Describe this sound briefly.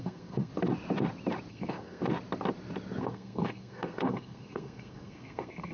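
Hands working the plastic drive cartridge and its lock knobs in a kayak's pedal-drive well.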